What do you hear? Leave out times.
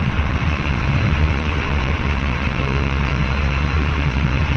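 HO-scale model train running along the track, heard from a camera riding on one of its flatcars: a steady rattling rumble of the wheels on the rails.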